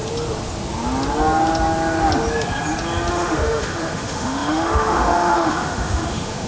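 Long mooing calls from several animals, overlapping, each rising then falling in pitch, heard four times.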